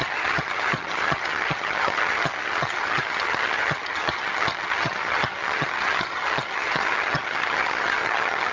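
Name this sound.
applause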